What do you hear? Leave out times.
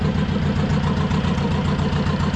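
A fishing boat's engine idling steadily with an even, fast pulsing beat.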